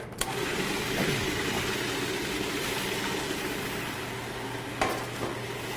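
Electric food processor running steadily, pureeing sweet potatoes, roasted red peppers, garlic and lemon juice into hummus. It dips briefly just after the start, and there is a short knock about four and a half seconds in.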